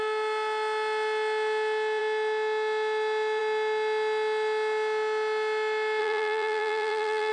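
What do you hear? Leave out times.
E57 electric motor siren sounding the German fire-alarm signal. Its pitch falls as it winds down.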